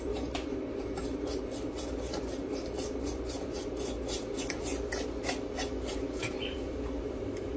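Light bulb being screwed into a lamp socket by hand: a sharp click at the start, then a run of small clicks and scrapes as the metal base turns in the threads, over a steady low hum.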